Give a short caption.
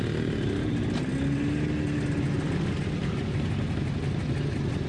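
Engines of a small group of vintage motorcycles and scooters running at low speed while riding in a line, the nearest one loud and steady.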